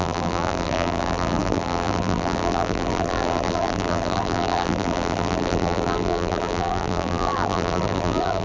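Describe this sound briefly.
Ride truck's engine running steadily as the carriage drives slowly.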